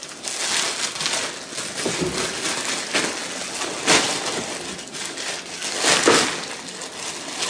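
Packaging crinkling and rustling as items are unwrapped and handled, with two sharp snaps, one about halfway through and a louder one a couple of seconds later.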